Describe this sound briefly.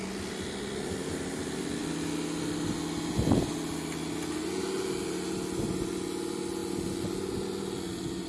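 Volkswagen Touareg SUV's engine pulling under load as it crawls through loose sand and up a sandy mound. Its pitch rises a little, holds steady.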